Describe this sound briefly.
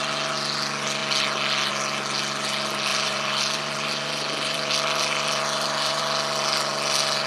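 John Deere farm tractor's engine working hard under full load, pulling a weight-transfer sled.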